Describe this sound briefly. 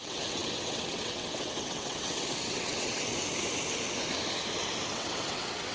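Fast, turbulent white water churning and rushing.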